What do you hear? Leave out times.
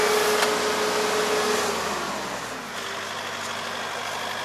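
Four-row rice combine harvester's engine restarted after stalling: a brief crank.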